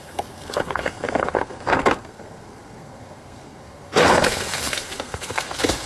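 Dry leaves crunching and rustling in short crackly spells, then a sudden loud crash of movement about four seconds in, with irregular crunching after it.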